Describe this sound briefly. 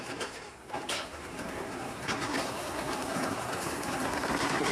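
Ladder-lift truck's boom and lift mechanism running under the engine's steady hum, with knocks and clanks at irregular intervals.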